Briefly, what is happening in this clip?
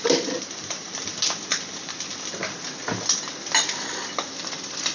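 Fried rice sizzling in a hot frying pan, a steady hiss, with a few sharp knocks and clatters.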